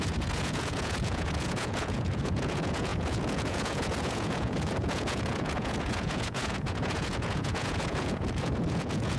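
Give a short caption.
Wind buffeting the microphone of a camera on a moving motorcycle, with the bike's engine running underneath.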